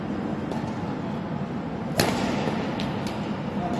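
Badminton racket striking a shuttlecock, one sharp crack about two seconds in, with a few fainter hits before and after. A steady low hum runs underneath.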